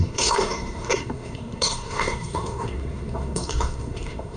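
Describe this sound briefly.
Metal spoon and fork clinking against a plate while eating: an irregular run of short, sharp clinks, some ringing briefly.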